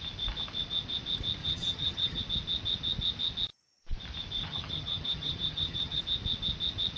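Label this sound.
insect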